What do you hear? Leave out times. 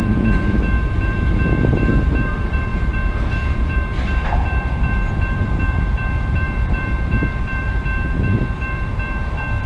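Freight train of loaded covered hoppers and tank cars rolling past at a grade crossing: a steady, loud rumble of steel wheels on rail with an occasional knock, and a steady high-pitched ringing over it.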